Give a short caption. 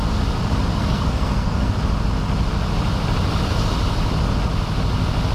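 Piper PA-22/20 Pacer's 150-horsepower four-cylinder Lycoming engine and propeller running steadily, heard from inside the cabin with airflow noise, during the approach to land on a dirt strip.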